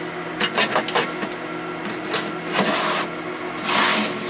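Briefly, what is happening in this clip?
A blower module in its sliding metal tray being handled and pushed into a rack-mount server chassis.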